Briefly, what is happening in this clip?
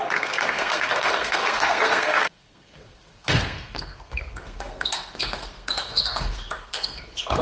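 Table tennis rallies.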